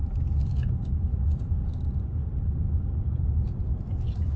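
Car driving at low speed, heard from inside the cabin: a steady low rumble of engine and tyre noise, with a few faint clicks.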